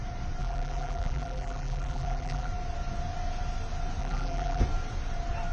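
Outdoor tornado warning siren sounding a steady, unwavering tone, under a loud low rumble of wind buffeting the microphone.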